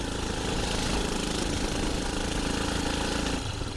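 Royal Enfield Himalayan's single-cylinder engine running steadily under way up a lane, with wind and road noise. The engine note changes shortly before the end.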